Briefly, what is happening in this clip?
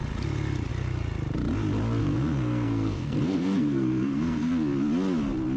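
Two-stroke motocross bike engine heard from a helmet camera, revving up and down over and over as the rider works the throttle and shifts around the track.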